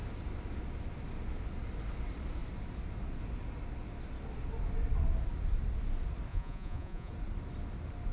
宜蘭市和睦里, Yilan City - Trains traveling through
Traffic Sound, Trains traveling through, under the railway track
Sony PCM D50+ Soundman OKM II
Yilan City, Yilan County, Taiwan, 22 July 2014, 14:35